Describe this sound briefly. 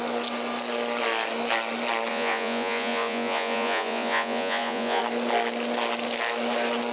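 Forage chopper running steadily while shredding whole corn stalks, with a constant motor hum and a rushing spray of chopped material. Its pitch dips briefly a few times as stalks go through the blades.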